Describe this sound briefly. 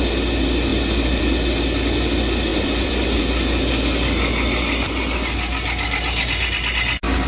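Replacement electric motor running steadily, driving the paper cutter's flywheel through a belt on a test run: a steady machine hum with a low drone.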